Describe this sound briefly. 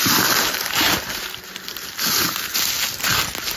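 Footsteps crunching through dry forest leaf litter and brushing through low plants.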